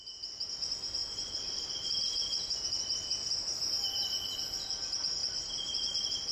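Crickets chirping: a steady, pulsing high trill with a second, lower chirp that comes and goes, fading in over the first second or so.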